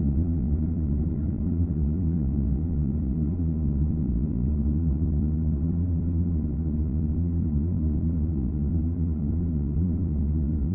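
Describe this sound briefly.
Cabin noise inside a Boeing 737 MAX 8 during landing: a loud, steady rumble of the CFM LEAP-1B engines and airflow.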